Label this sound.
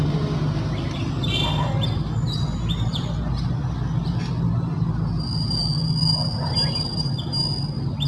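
vehicle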